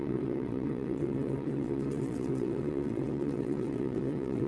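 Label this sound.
hum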